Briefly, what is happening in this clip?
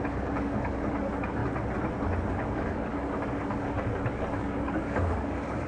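Komatsu PC100-6 hydraulic excavator's diesel engine running under load with a steady hum, while the machine turns on its steel tracks with clanking and clatter.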